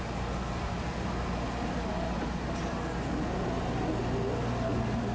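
Narrow-gauge diesel locomotive DL47 running steadily as it hauls its train slowly around a curve, its engine growing slightly louder as it draws close.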